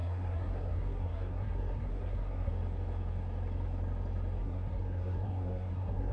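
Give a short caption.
Cessna 172 Skyhawk's piston engine and propeller running at low taxi power, heard from inside the cockpit as a steady low drone.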